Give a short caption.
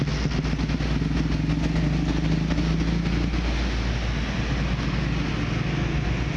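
Road traffic passing close by.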